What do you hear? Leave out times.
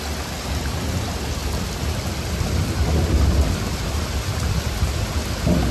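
Steady rain falling.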